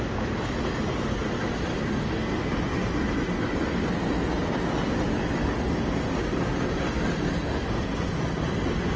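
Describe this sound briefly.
CSX freight train's cars, tank cars and centerbeam flatcars, rolling steadily past: a continuous rumble of steel wheels on the rails with a clickety-clack rattle.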